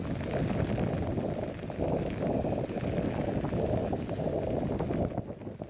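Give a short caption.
Strong thunderstorm wind gusting and buffeting the microphone, over heavy rain on the street.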